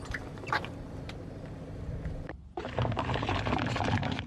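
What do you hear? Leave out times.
A car tyre rolling slowly over a squishy rubber toy and long water balloons, with scattered sharp cracks and crackles.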